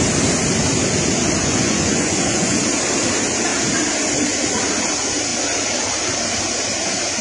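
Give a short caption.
Steady, loud rush of a waterfall and the whitewater churning in its plunge pool.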